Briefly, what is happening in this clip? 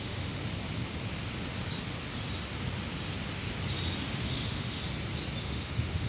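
Steady low outdoor rumble with a few faint, short, high bird chirps now and then.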